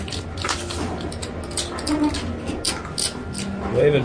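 Playing cards being dealt and flipped onto a blackjack table's felt, heard as a handful of short, sharp clicks and swishes at irregular intervals over a faint steady room hum.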